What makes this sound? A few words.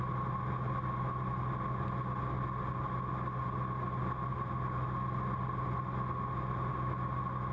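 airplane engine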